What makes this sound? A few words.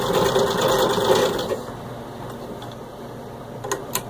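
sewing machine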